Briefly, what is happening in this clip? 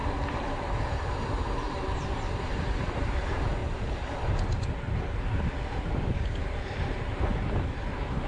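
Motorcycle engine running steadily under way, with heavy wind and road rumble on the microphone.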